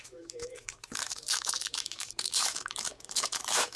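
Foil trading-card pack wrapper being torn open and crinkled by hand, a dense run of crackling rustles.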